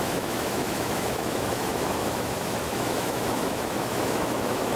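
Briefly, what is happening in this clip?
Ski boat's engine running steadily at speed with a low hum, under a loud rush of water spray from a barefoot skier's feet and the wake, with wind buffeting the microphone.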